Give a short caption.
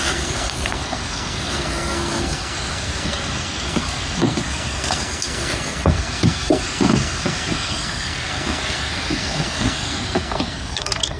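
Steady rushing noise.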